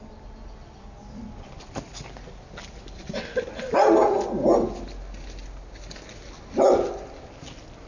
Maintenon, France - Pepita the dog
In a small path with big unruffled concrete walls, a dog is barking. It's name is Pepita. We know perfectly it barks the same everytime we pass here. This place is really a small city of dogs, it's shouting in every street !